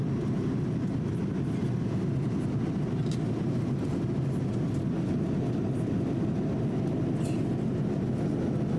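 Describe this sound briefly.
Steady airliner cabin noise aboard a Boeing 787-8 in flight.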